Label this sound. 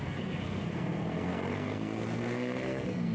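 crossing alarm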